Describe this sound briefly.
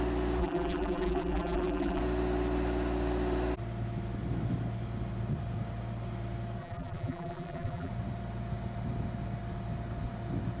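Truxor DM 5000 amphibious carrier's engine running steadily.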